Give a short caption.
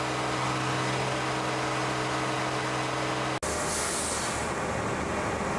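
Steady, loud machinery drone of a dry batch concrete plant running, with a low hum under a dense wash of noise.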